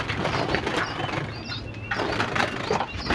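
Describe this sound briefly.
Bengalese finches fluttering and flapping inside a wire cage as a hand reaches in to catch them, with the cage wire rattling and knocking.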